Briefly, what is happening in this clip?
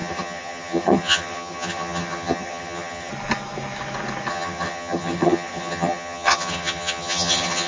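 Hand-assembly sounds: a small screwdriver driving screws into a cooling fan's wire guard and frame, with irregular clicks, taps and light scraping of small metal and plastic parts being handled, a few sharper ticks standing out, over a faint steady hum.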